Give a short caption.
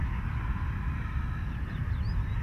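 Wind rumbling and buffeting on the microphone in open country, with a steady hazy background hiss.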